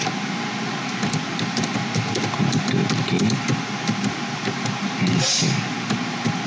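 Typing on a computer keyboard: a run of quick, irregular key clicks over a steady background hiss, with a brief hiss about five and a half seconds in.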